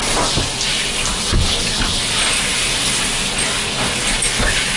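Handheld shower sprayer running steadily, water hissing onto a wet dog's coat and into the bathtub. A few dull thumps sound over it, the loudest about one and a half seconds in.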